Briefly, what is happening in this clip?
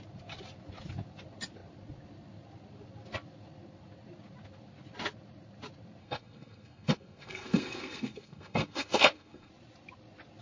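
Steel kitchenware clinking and knocking around a steamer pot: a dozen sharp clatters.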